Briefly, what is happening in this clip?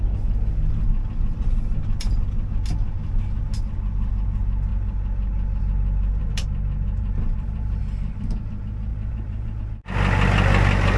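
Ford F350's diesel engine running steadily.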